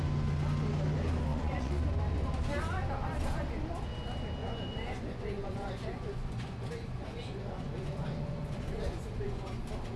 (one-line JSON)
{"title": "neoscenes: 433 bus from Millers Point", "date": "2010-09-12 08:22:00", "latitude": "-33.86", "longitude": "151.21", "altitude": "65", "timezone": "Australia/Sydney"}